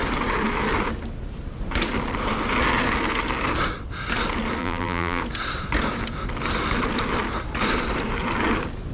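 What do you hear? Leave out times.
Mountain bike descending a rough downhill trail: wind rushing over a helmet chin-mounted camera's microphone, with tyre noise and the bike's rattles and knocks over the bumps.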